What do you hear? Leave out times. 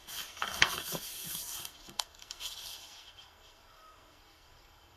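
Paper pages of a booklet rustling and flapping as a page is turned.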